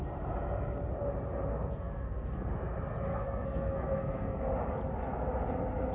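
Flynas narrow-body jet airliner on approach with gear down, its engines giving a steady rumble with a held whine. A few faint, short high chirps sound above it.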